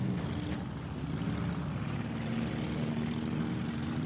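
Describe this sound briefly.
Several demolition derby cars' engines revving at once, their pitch repeatedly rising and falling as the drivers get on and off the throttle.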